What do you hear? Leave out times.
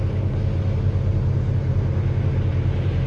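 Volvo Olympian double-decker bus's diesel engine and drivetrain heard from inside the upper deck while the bus drives along, a steady deep drone over road noise.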